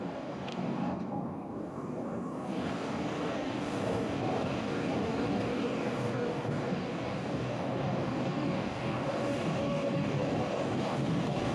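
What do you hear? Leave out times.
Two coupled Class 458 electric multiple units pulling away from a stand.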